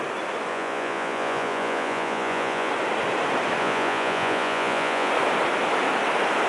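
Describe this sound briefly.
Fast-flowing river rushing over shallow rocky rapids.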